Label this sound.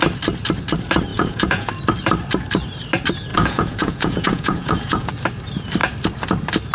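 knife chopping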